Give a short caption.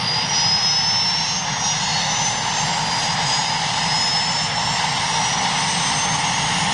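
PZL W-3 Sokol helicopter's turboshaft engine starting up.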